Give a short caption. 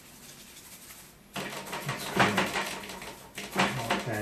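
A voice in four short stretches of indistinct words, with pauses between them.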